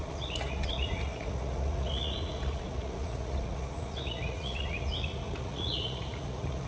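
Birds calling in short, high chirps that come in several quick clusters, some stepping down in pitch, over a steady low rumble.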